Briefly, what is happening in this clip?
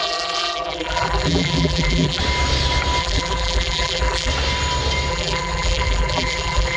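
VIA Rail passenger train led by EMD F40PH-2 diesel locomotives running past: a steady low diesel rumble and wheels on the rails. Over it the locomotive's air horn sounds four blasts, long, long, short, long, the level-crossing signal, with the last blast the longest.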